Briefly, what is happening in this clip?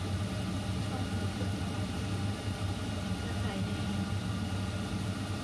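Chopped long beans, chillies and garlic sizzling in oil in a nonstick frying pan, with a wooden spatula stirring now and then, over a loud steady low mechanical hum.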